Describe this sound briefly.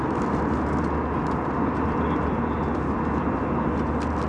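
Steady cabin noise of an Airbus A320 in flight, a dense even rush of engine and airflow.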